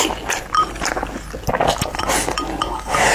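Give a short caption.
Close-miked eating sounds: a person chewing and biting mouthfuls of rice in irregular bursts, with sharp clicks of chopsticks against a ceramic bowl.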